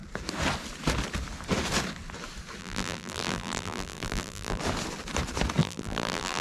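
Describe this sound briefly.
Irregular crinkling and rustling of a nylon tarp shelter being handled at ground level, mixed with snow crunching.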